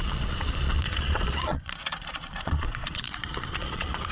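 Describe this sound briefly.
Motorcycle riding through rain on a wet, flooded road: a steady rush of water and tyre spray over a low rumble, broken by many sharp clicks and knocks.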